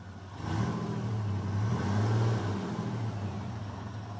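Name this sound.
truck engine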